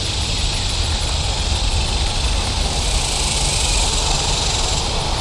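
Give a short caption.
Steady high hiss of insects in the creekside trees.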